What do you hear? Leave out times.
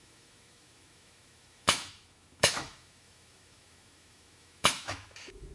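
A series of sharp clicks and clacks as the switches and joystick of a homemade milling-machine power feed are worked on its first test run, some in quick pairs and some with a short hiss after them.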